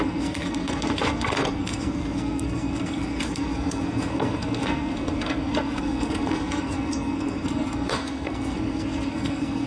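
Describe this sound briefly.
Plastic knocks and scrapes as the radiator cooling fan and shroud assembly is worked loose and lifted out of the engine bay.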